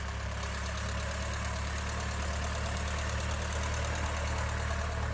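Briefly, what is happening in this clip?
Restored Massey Ferguson 35 tractor's engine running steadily as the tractor is driven off.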